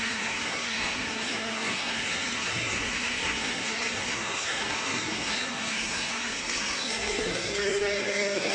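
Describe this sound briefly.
Industrial machinery running steadily.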